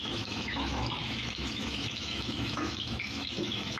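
Bottle gourd pakoras sizzling in hot oil in an iron kadhai: a steady frying sizzle, with a few light knocks of the metal slotted spoon as the fritters are turned and lifted out half-fried.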